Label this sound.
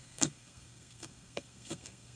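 slime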